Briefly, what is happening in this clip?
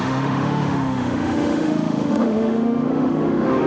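A Holden VH Commodore SS Group 3's V8 engine running hard at speed, the pitch climbing through the revs and dropping at each gear change.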